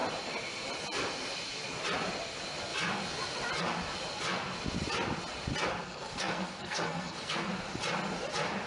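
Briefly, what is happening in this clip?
BR Standard Class 5 4-6-0 steam locomotive 73156 pulling away.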